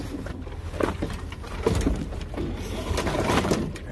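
Handling noise as a large black plastic nursery pot is shifted and bumped into place on a van's cargo floor: irregular knocks and scraping, with cloth rubbing against the microphone.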